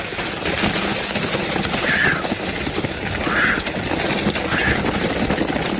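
Mountain bike riding down a rocky, leaf-covered trail: a steady, rough rattle and crunch of tyres over leaves and loose rocks, with the bike rattling under the rider. A short higher-pitched sound recurs about every second and a half.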